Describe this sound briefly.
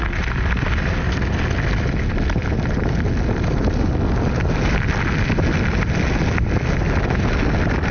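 Zero 10X electric scooter riding fast over a dirt track: a loud, steady rush of wind on the microphone mixed with tyre noise from the rough surface.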